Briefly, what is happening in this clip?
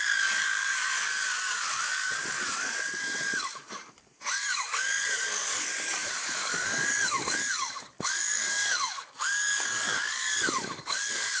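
Handheld coffee harvester's small electric motor running with a steady high whine, its pitch dipping briefly each time the head works into the branches.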